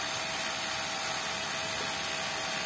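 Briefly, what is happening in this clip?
Yamato flatlock industrial sewing machine running steadily at speed while it stitches a T-shirt bottom hem: an even, continuous mechanical whirr with a steady whine in it.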